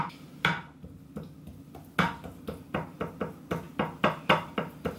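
A spoon tapping and knocking against a glass baking dish while pressing oat mixture flat: two taps near the start, then a quicker run of about four taps a second from about two seconds in.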